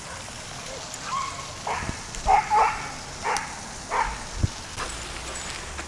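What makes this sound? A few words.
dog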